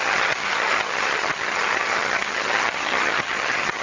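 Theatre audience applauding at the end of a performance. Sharper claps stand out at a steady pace of about two a second.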